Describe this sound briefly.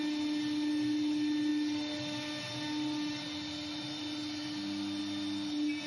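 Air-cooled spindle of a CNC router running with a steady whine while its bit carves grooves into a board, the cutting sound swelling and easing as the head moves along the pattern.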